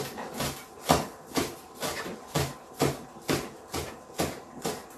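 Kitchen knife slicing spring onion into small rings on a cutting board: a steady knock of the blade on the board, about two cuts a second.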